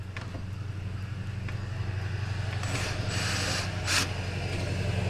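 Black+Decker cordless drill driving a screw into an RV door's metal strike plate, one short run of about a second and a half a little past the middle. A steady low hum runs underneath throughout.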